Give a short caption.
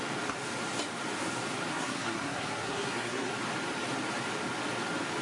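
Steady rushing background noise of a restaurant kitchen, with a few sharp metal clinks.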